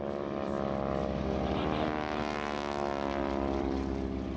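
Boeing Stearman biplane's radial engine and propeller in a flypast. The sound swells to its loudest about halfway through, with a rasp from the propeller at the peak, then fades as the aircraft passes.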